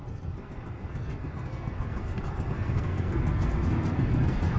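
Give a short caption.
A car driving at highway speed.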